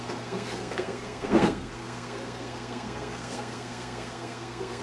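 A single dull thud of a body landing on a padded dojo mat about one and a half seconds in, with a few faint knocks around it, over a steady low hum.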